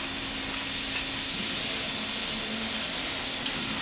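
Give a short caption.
Flat cross-wedge rolling machine working through its cycle on heated steel billets: a steady hum of the running plant.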